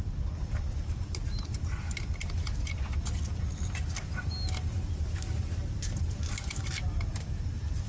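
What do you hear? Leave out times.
Small metal clicks and light rattles as a gimbal's quick-release plate is fitted and screwed onto the base of a camera, over a steady low rumble.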